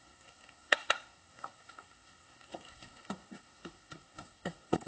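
Wooden pestle pounding in a mortar, knocks starting slowly and coming faster toward the end, with two sharp clicks about a second in. The pestle is grinding chili for a chili-salt dip.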